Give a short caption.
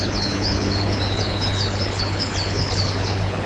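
Woodland birdsong in early spring.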